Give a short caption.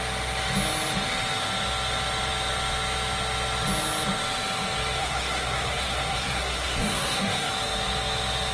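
Formbot Troodon CoreXY 3D printer running its automatic gantry and bed-levelling routine: a steady hum and fan whine.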